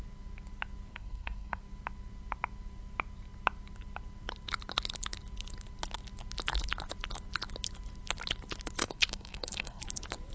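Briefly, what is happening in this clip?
Close-miked ASMR clicking and crackling.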